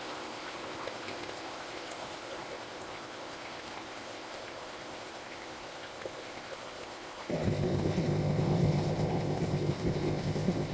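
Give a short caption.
Mountain stream water running over and under ice-covered rocks, a steady rush.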